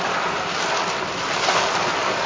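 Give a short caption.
Heavy rain on a moving car's roof and windscreen, heard from inside the cabin: a steady, even hiss.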